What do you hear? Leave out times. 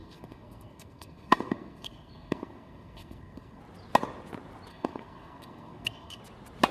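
Tennis balls struck by a racket and bouncing on a hard court.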